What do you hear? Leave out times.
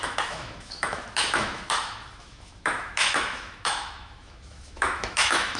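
Table tennis rally: the ball clicks off the rackets and bounces on the table in quick hit-and-bounce pairs, with short pauses where a player has dropped back from the table. Each click rings briefly in the hall.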